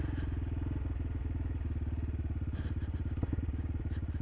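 CSC TT250 motorcycle's single-cylinder four-stroke engine running steadily as the bike rolls along a dirt track, with a couple of light clicks a little past three seconds in.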